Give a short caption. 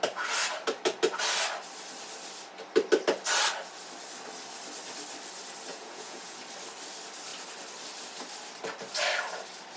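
A gloved hand and cloth rubbing and scrubbing sofa upholstery with cream cleanser, with scattered small knocks and squeaks.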